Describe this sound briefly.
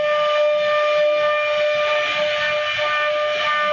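CNC router spindle whining at one steady pitch while its bit carves grooves into a wooden door panel, over a continuous hiss of cutting.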